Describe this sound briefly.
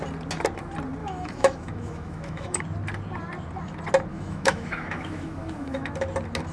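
Scattered sharp clicks and taps of a screwdriver and metal parts as the nut holding a portable generator's air-filter housing is undone.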